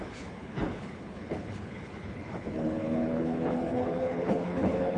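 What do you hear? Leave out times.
ED2T electric suburban train running, heard from inside the carriage: wheels clack over rail joints under a steady rumble.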